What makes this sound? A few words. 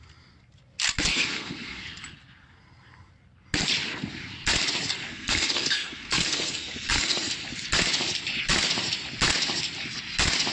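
rifle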